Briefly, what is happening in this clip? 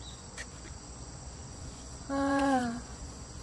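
Steady high insect chorus with scattered light clicks and knocks.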